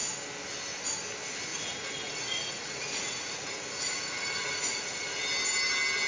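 Crankshaft grinding machine's abrasive wheel grinding an engine crankshaft journal down to size: a steady hissing screech with several high whining tones, getting louder near the end.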